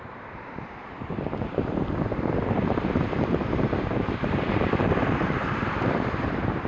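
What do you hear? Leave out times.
Wind buffeting the microphone.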